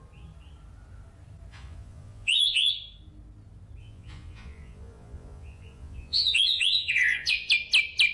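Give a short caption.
Orange-headed thrush singing in four loud bursts, each a quick run of sharp repeated notes, some sliding down in pitch.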